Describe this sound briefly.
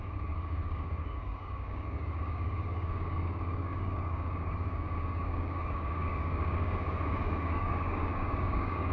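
Honda NC750X's parallel-twin engine running while riding, heard through a bike-mounted camera with wind and road noise.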